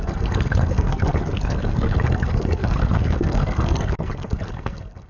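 Water trickling and splashing, a steady run of small splashes and drips that fades out near the end.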